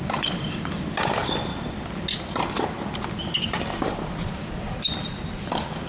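A tennis rally on a hard court: a dozen or so sharp knocks of racket strikes and ball bounces, irregularly spaced. The loudest is a close double knock just at the start. A few short, high squeaks come after some of the knocks, typical of tennis shoes on the court surface.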